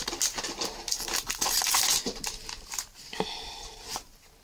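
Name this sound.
foil wrapper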